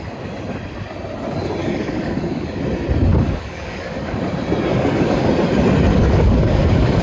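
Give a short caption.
Freight train passing over a grade crossing.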